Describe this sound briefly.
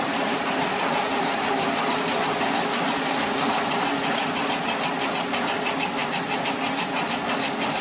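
Helical tomotherapy unit running during a 6 MV photon delivery.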